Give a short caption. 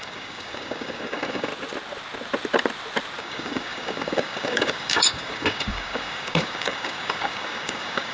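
Knocks, clinks and rubbing of parts being handled while an old rotary welding table is dismantled.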